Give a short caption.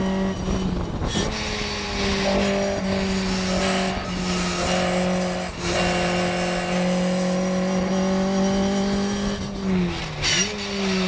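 Onboard sound of a small-engined Morgan race car at full throttle.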